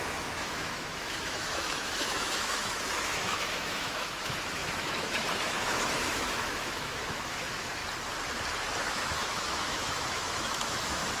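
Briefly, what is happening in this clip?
Waves washing against a rocky shore, a steady rush that swells and eases, with some wind.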